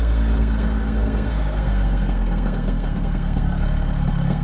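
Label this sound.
scooter engine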